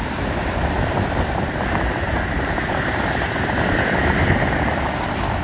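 Ocean surf rushing on the beach with wind on the microphone, a steady wash that swells briefly in the middle.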